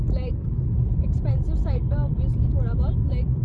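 A woman talking inside a car cabin over the steady low rumble of the car's engine and road noise.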